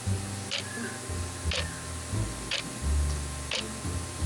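A clock ticking faintly and evenly, about one tick a second.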